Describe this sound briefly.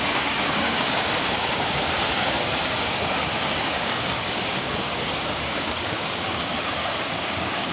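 Waterfall: many streams of water pouring down a rock face and splashing into a shallow pool, a steady rushing hiss.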